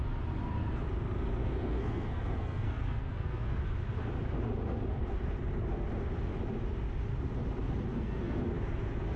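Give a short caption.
Honda Super Cub C125's 125 cc single-cylinder four-stroke engine and exhaust running while riding, with wind noise on the helmet/bike-mounted microphone.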